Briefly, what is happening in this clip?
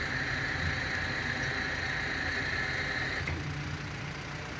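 A vehicle engine idling steadily.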